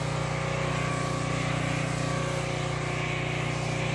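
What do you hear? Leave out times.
Pressure washer running with a foam cannon spraying soap: a steady motor drone under a loud spraying hiss.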